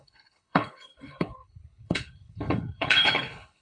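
A hatchet striking lumps of shell rock (soft coquina limestone) on a cloth over concrete, crushing it into grit: a run of irregular sharp knocks and clinks, roughly two a second, with a longer gritty crunch about three seconds in.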